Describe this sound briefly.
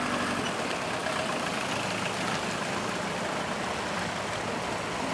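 Heavy rain falling in a steady, unbroken rushing hiss, with a faint low steady hum underneath.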